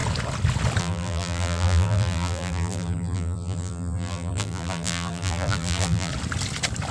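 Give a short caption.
Footsteps squelching and splashing through the mud and shallow water of a flooded rice paddy.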